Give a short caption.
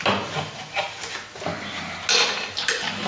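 Polaris Sportsman radiator and fan assembly knocking and scraping against the ATV's frame as it is worked free by hand and lifted out: an irregular clatter with several sharp knocks.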